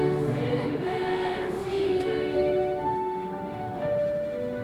Soundscapes > Other
children's choir 3
A children's choir from a Catholic school in Lyon singing in front of their parents. Recorded with a ZOOM H4N pro